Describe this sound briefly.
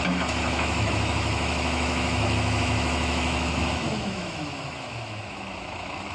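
Front-loading garbage truck's diesel engine idling steadily.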